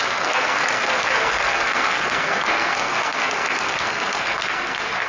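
Audience applauding: dense, steady clapping from many hands that thins a little near the end.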